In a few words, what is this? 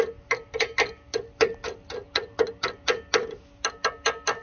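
chipping hammer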